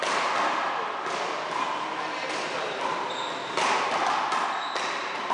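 Hard rubber ball struck with a wooden paddle and bouncing off the wall and floor during a one-wall paddleball serve and rally: a string of sharp smacks about a second apart, coming quicker after the serve about three and a half seconds in, each ringing on in a large hall.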